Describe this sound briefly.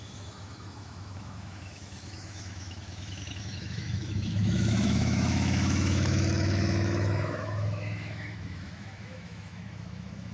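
Street traffic under a steady low rumble.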